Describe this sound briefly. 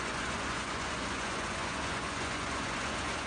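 Rice threshing machine running steadily, a constant mechanical drone as rice stalks are fed into its spinning drum.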